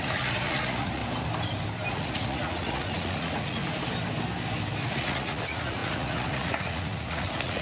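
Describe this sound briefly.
Off-road rock-racing cars' engines running loudly as they crawl up a boulder climb.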